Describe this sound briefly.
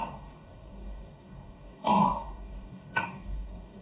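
Screws being taken out of a mini PC's bottom panel with a small screwdriver.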